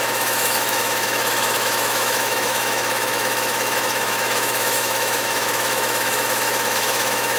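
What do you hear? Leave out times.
8mm film projector running, a steady mechanical whir with a constant hum that does not change.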